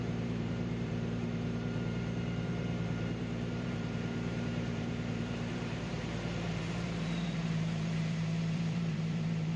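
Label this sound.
truck engine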